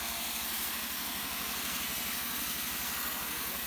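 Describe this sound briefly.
Band sawmill running: the engine driving it chugs steadily with a fast, even beat, over the hiss of the blade ripping lengthwise through a wangkal log.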